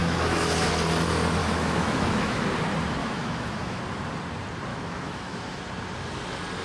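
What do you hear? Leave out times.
Road traffic.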